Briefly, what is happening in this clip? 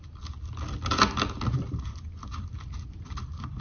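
A Benchmade Mini Crooked River knife with an S30V blade sawing through 3/4-inch manila rope on a wooden board: short rasping, fibrous tearing strokes in clusters with pauses between.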